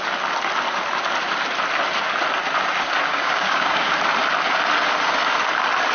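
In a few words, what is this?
lorry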